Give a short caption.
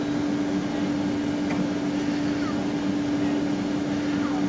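Boeing 767 cabin noise on the take-off roll: jet engines running with an even rushing noise and a steady low hum.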